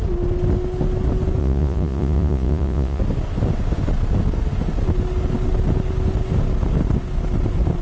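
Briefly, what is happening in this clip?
Porsche engine heard from inside the cabin at track speed.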